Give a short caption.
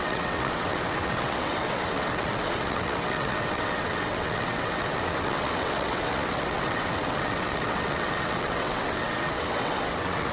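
Steady rushing hiss with a few faint, steady whining tones over it: the audio of an analog 5.8 GHz FPV video link from a Multiplex Easy Star in cruising flight.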